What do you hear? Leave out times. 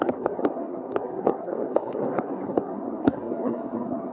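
Many fireworks and firecrackers going off at once: a constant dull rumble of distant bangs with frequent sharper cracks on top.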